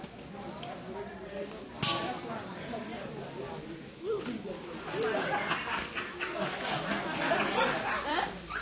village morning mellow close activity voices kids chickens steps Uganda, Africa
chickens, morning, steps, voices